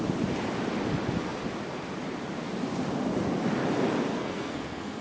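Small surf washing onto a sandy beach, a steady rush that swells about three and a half seconds in and then fades.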